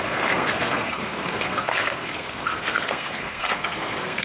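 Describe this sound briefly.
Choppy lake water splashing and slapping irregularly against a small boat's hull in a breeze.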